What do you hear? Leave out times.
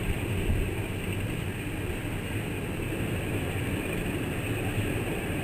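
A TLK passenger coach running along the track.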